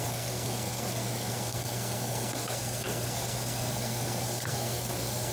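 Crumbled sausage sizzling steadily in a cast-iron skillet, with a few sharp clicks around two and a half to three seconds in and again about four and a half seconds in.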